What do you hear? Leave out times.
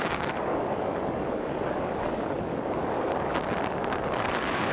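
Air rushing past a skydiving camera's microphone during a tandem jump: a loud, steady wind noise.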